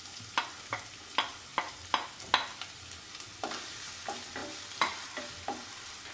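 Chopped onions sizzling in hot oil in a non-stick kadai while a spatula stirs them, knocking and scraping against the pan about a dozen times at an uneven pace.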